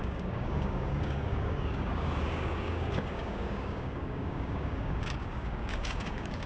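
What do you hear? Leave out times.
Steady low rumble under scattered sharp clicks and rustles as barbecued chicken is wrapped in paper and meat is handled on the grill rack.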